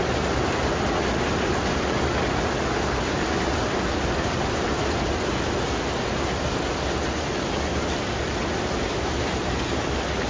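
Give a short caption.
Heavy rain falling steadily, with runoff pouring off the edge of a patio awning onto wet paving.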